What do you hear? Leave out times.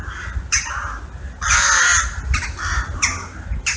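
A flock of corvids calling, many short caws overlapping and repeating throughout.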